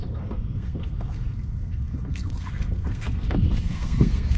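Wind buffeting the microphone as a steady low rumble, with small waves slapping against a plastic fishing kayak's hull and scattered light clicks. The splashy water sound grows a little louder over the second half.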